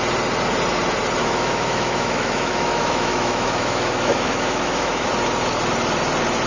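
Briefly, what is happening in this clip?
Straw and husk grinding mill driven by an 8 HP diesel engine, running steadily while dry rice straw is fed into its hopper.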